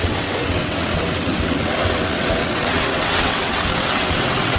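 Electric high-pressure washer running, its lance spraying a steady hissing jet of water onto a foam-covered motor scooter.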